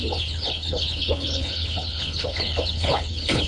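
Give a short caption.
A flock of birds chirping constantly in a faint, high, dense chatter.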